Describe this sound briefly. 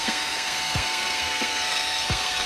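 Ryobi cordless drill drilling at the roll pin in a short-throw shifter assembly. A few sharp clicks come first.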